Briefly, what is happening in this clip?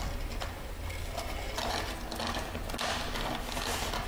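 Violins lying on a table being handled with the fingers at the strings and pegbox: sparse, quiet clicks and scratches.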